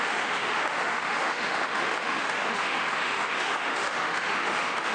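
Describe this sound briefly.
Audience applauding, breaking out all at once and holding steady as a dense patter of many hands clapping.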